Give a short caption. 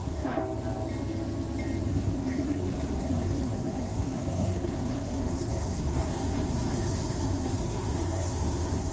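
Diesel freight train approaching and passing at speed, the locomotives' engine rumble growing steadily louder as they near.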